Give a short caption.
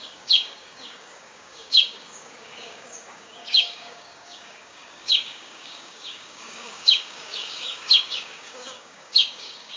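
Wasps and flies buzzing faintly around a rotten apple.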